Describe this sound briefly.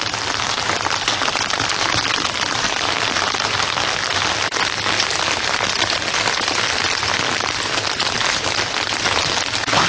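Steady rain falling, with many single drops ticking sharply close by.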